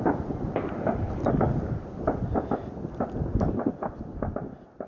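Aerial fireworks bursting: an irregular run of dull bangs and crackles, several a second, dying away near the end.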